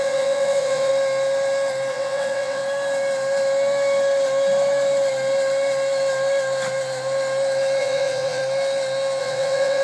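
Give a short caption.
A small motor running with a steady high whine over a hiss, unchanging throughout.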